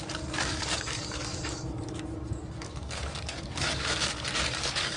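Brown kraft packing paper crinkling and rustling as it is handled and pulled out of a cardboard box, in two spells with a short lull in the middle.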